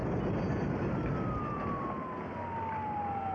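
A loud, even rush of noise carries on from a gas explosion. An emergency-vehicle siren wails over it: one slow falling sweep from about half a second in, which turns to rise again near the end.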